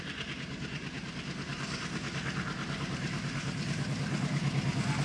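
Twin ALCO WDM-3A diesel-electric locomotives approaching, their 16-cylinder ALCO 251 engines giving a steady rhythmic throb that grows louder as they near.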